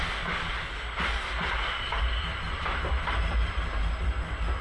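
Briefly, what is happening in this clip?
ZSSK class 240 electric locomotive running light past at low speed.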